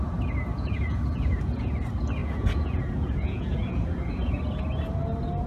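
A small bird chirping: a quick series of short, falling chirps, about two a second, through the first half, over a steady low rumble.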